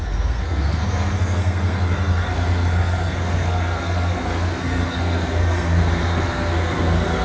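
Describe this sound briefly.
Diesel multiple unit's engines running as the train pulls away under power and passes close by, growing louder.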